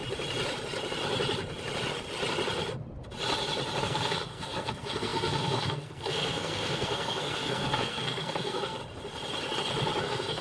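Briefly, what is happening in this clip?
A cloth-held sanding pad pressed against a large wooden cylinder spinning on a lathe, giving a steady rough rubbing hiss that breaks off briefly several times.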